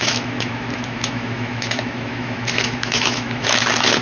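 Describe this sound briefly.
A clear plastic bag of small plastic building bricks crinkling while pieces are rummaged through and clatter against each other.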